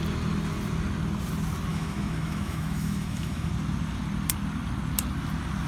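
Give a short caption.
A steady low motor hum, like an engine running, with a few sharp clicks now and then.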